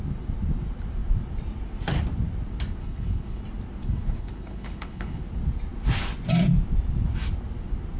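Handling noises: a few sharp clicks, then three short rustling scrapes, the loudest about six and a half seconds in, over a steady low rumble.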